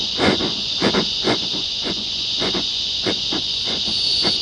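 Steady high-pitched insect chorus, with short soft clicks or rustles about every half second. About four seconds in, a clearer, pulsing insect trill joins.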